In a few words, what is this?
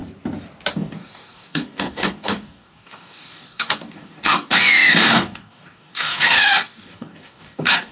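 impact driver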